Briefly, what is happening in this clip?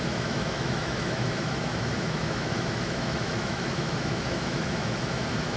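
Steady airflow noise and engine drone inside a jet's flight deck at cruise altitude.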